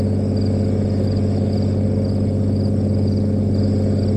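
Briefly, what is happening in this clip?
Steady outdoor webcam ambience: a constant low hum with a few steady tones, and over it a high chirring that pulses evenly throughout. Nothing louder stands out.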